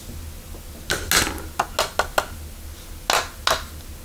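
Sharp taps and clicks of a blue plastic spoon and a card label knocking against paper as gold embossing powder is shaken off a VersaMark-stamped label. There is a cluster of taps about a second in, four quicker ones around two seconds, and the two loudest near the end.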